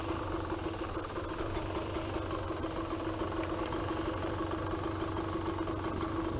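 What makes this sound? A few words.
motorcycle engine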